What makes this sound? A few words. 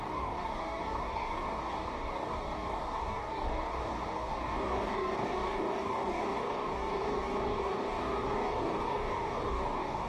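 engine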